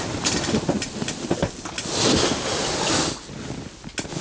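Scattered light knocks and rustling of hands and clothing as a walleye is carried and lowered into an ice-fishing hole, with a short rushing hiss about two seconds in.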